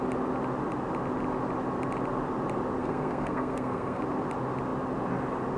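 Steady road and engine noise of a car cruising on a highway, heard from inside the cabin, with a steady low hum running under it.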